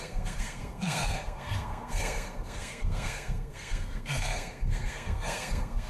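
A man breathing hard during jumping jacks, a loud breath about once a second, with dull thuds of his feet landing on a towel over carpet.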